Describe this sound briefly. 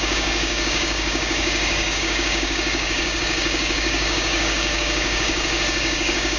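The freshly rebuilt EJ255 2.5-litre turbocharged flat-four of a 2005 Subaru Legacy GT idling steadily on its first run after a DIY rebuild.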